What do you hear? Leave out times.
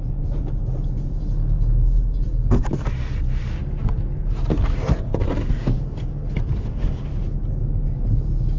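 A car in motion, heard as a steady low rumble of road and engine noise, with scattered clicks and knocks throughout.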